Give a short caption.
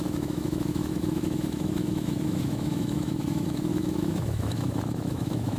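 Motorcycle engine running as the bike rides along a dirt track.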